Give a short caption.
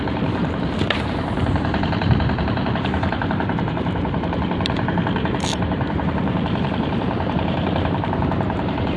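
An engine drones steadily throughout with an even, fine pulsing.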